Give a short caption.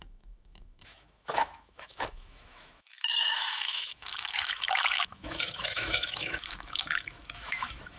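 A string of close-up food-prep sounds: a bagel plunged and turned in thick chocolate sauce with wet dripping, bursts of crisp crunching, and dishes or a tray being set down, with sharp clicks between the cuts.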